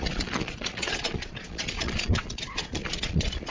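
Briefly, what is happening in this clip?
Mountain bike riding over a rough, rocky trail: a constant irregular clatter and rattle of the bike bouncing over the ground, many small knocks in quick succession over a low rumble.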